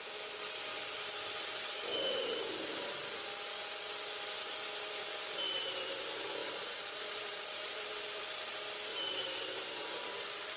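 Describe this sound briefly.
A 9x20 benchtop CNC lathe spinning at about 1400 rpm while its carbide insert takes a light facing cut on a metal spacer. It gives a steady whine and hiss, with the pitch dipping slightly a few times.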